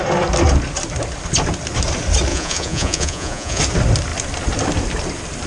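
Wind buffeting the microphone in uneven low gusts, with a scattered crackle of small clicks over a steady hiss.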